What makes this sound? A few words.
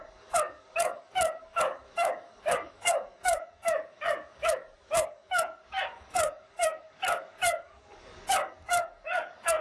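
dog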